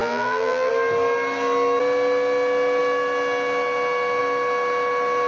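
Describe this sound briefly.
Makita electric hand planer, mounted upside down as a jointer, switched on.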